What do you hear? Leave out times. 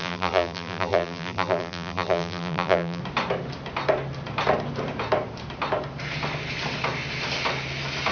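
Leach-style treadle potter's wheel kept spinning by steady foot pumping.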